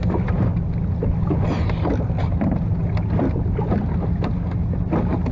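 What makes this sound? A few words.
boat hull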